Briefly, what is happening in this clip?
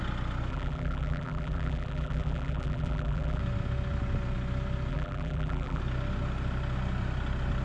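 Kubota MX5400 tractor's four-cylinder diesel engine running as the tractor moves slowly.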